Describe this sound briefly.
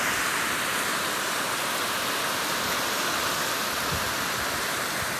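Steady rushing of the fast-flowing Danube, running high and churning past the bridge piers, with a few low buffets of wind on the microphone.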